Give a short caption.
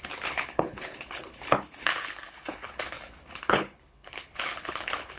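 Clear plastic packaging bag crinkling and rustling as a diamond painting pen is taken out of it.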